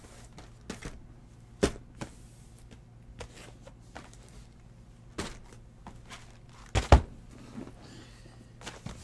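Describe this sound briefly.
Cardboard boxes of trading cards being handled and set down on a desk.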